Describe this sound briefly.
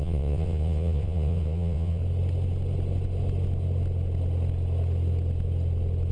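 Cessna 152's four-cylinder Lycoming O-235 engine and propeller running at low taxi power, heard inside the cabin. The engine note steps to a new pitch a few times as the throttle is moved.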